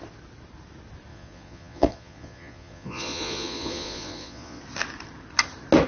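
A small screwdriver tightening the crank screw on a Hornby model locomotive's driving wheel: a single faint click, a soft breath through the nose in the middle, then a quick run of sharp taps and clatter near the end as the tool is lifted off and set down on the table.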